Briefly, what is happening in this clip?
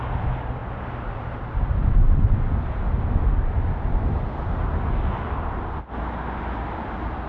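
Boeing 747-400 freighter's jet engines running at taxi power: a steady rushing roar that swells and eases, over a heavy low rumble.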